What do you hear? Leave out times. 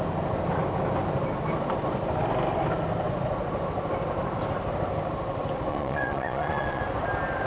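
Motorcycle engine idling steadily.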